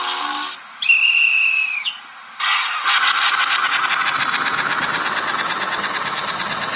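A steam-locomotive whistle blows once for about a second. After a short pause a toy train starts off and runs along the track with a steady, fast, even clatter.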